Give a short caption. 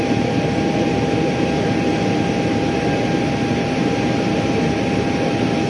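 Steady cabin noise inside a Boeing 777-300ER climbing after takeoff: the drone of its GE90-115B turbofans and the rush of air past the fuselage, with a steady whining tone running through it.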